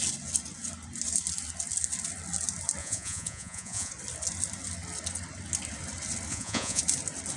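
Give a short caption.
Fresh lemongrass stalks and leaves rustling and crackling as they are twisted and knotted by hand.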